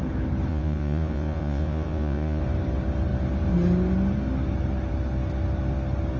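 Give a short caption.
Steady engine and airflow noise inside the cabin of a Boeing 757-200: a constant drone with several steady tones over a low rumble.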